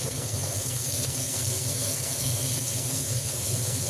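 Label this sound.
frying vegetables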